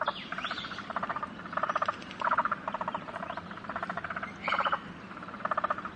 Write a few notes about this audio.
Recording of Spotted Grass Frogs in the Laratinga Wetlands at Mt Barker, South Australia. Recorded using Schoeps CCM4Lg & CCM8Lg in M/S configuration into a Sound Devices 702 CF recorder. Rycote/Schoeps blimp. Recorded at about 1:30 p.m. Wednesday 17th September 2008. Sunny, fine approx. 20 degrees C. This recording was for the Frog Survey that occurs every September. There is a road about 40 metres behind the microphones and at this time of the day there is a constant passing of cars & trucks. About 1.5 km further back is the South Eastern Freeway. The recording is a 'quiet' section of a much longer one.